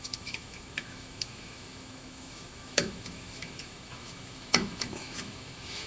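Small metallic clicks and ticks of needle-nose pliers working the cotter pin at the spindle nut of a Ford Ranger's rotor hub, with two louder clicks about two and a half and four and a half seconds in.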